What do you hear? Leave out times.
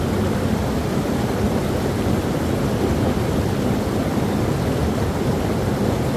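Steady rush of a small rocky river cascade, water pouring over the rocks and splashing onto people sitting in it, right beside the microphone.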